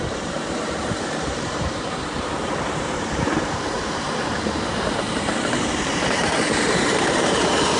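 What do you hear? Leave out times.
Ride-on miniature railway train rolling along small-gauge track, its wheels clattering over the rail joints and squealing through the curves.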